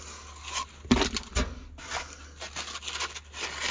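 Old paper and cardboard packaging from a carburetor kit crinkling and rustling as it is handled, with a couple of light knocks a little over half a second in.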